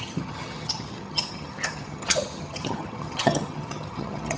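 Eating sounds: irregular clicks and smacks from chewing oxtail, while gloved fingers pick through the sauce-covered meat in a glass dish.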